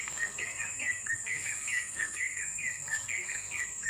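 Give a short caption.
Steady high-pitched drone of insects at the riverbank.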